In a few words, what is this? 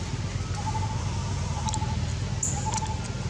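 bird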